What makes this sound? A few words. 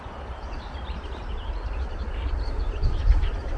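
bird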